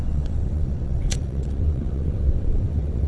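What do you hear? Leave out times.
Wind buffeting the microphone in a loud, uneven low rumble. A few sharp clicks come through it, from the spinning rod and reel being handled.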